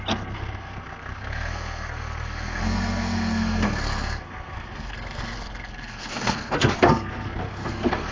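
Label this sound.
backhoe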